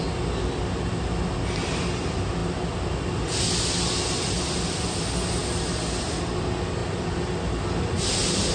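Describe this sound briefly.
Hankyu electric train's compressed-air system venting in a series of hisses.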